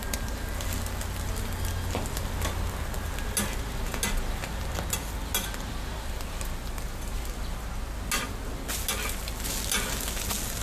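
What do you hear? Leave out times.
Egg toast and bread slices sizzling on a flat griddle, a steady frying hiss with a few sharp clicks from the cooking scattered through.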